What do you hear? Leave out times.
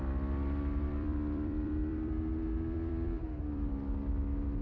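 1993 Suzuki GS500E parallel-twin running through a Takkoni slip-on exhaust with dB-killer, heard from on board while riding. The revs climb and drop again and again as the bike accelerates and eases off through the bends. Heavy wind rumble sits on the microphone underneath.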